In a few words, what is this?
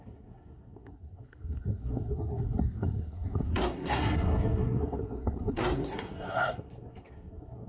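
rifle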